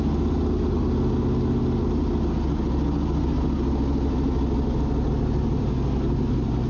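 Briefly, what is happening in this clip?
Twin-turbo engine of a Mercury Zephyr idling steadily in a freshly built engine's first heat cycle.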